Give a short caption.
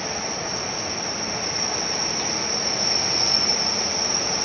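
Busy street traffic with buses running.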